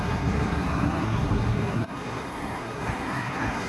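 Road traffic going by: a vehicle's engine rumble that cuts off abruptly about two seconds in, followed by lighter traffic noise with a few short low thumps.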